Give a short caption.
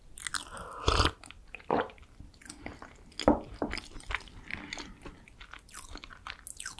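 A person biting and chewing an egg tart close to the microphone: irregular crackles and clicks from the pastry, with a few louder bites.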